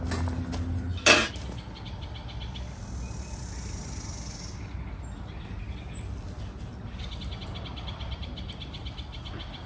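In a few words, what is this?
birds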